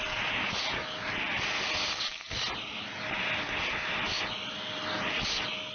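Vacuum cleaner running with its hose nozzle pushed into a coffee grinder's burr chamber, sucking out old coffee grounds and residue. There is a steady motor whine under a rushing suction noise that swells and fades as the nozzle moves, with a few brief clatters. The rush softens near the end as the nozzle comes out.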